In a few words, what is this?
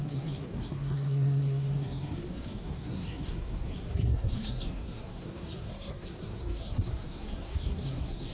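birds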